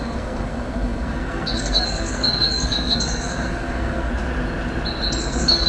from/behind window, Mladinska, Maribor, Slovenia - winter disappears